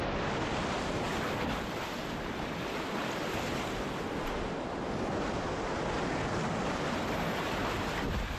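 Whitewater rapids at spring-flood high water, rushing loudly and steadily around a canoe running through them.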